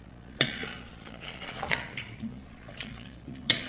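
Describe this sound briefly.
A metal spoon clinking and scraping against a red enamelled casserole pot and a glass sauce jar as curry sauce is spooned in and stirred, with several sharp clinks, some of them ringing briefly.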